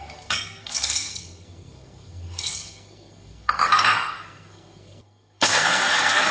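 Roasted peanuts tipped into a stainless-steel mixer-grinder jar, rattling against the metal in three short bursts. About five seconds in, a Sisil electric mixer grinder starts and runs steadily, grinding the peanuts.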